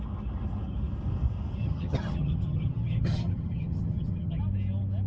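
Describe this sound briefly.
Playback of an outdoor recording: men's voices, hard to make out, over a heavy, steady low rumble of the kind that traffic or wind makes.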